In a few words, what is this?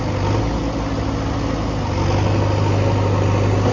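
diesel engine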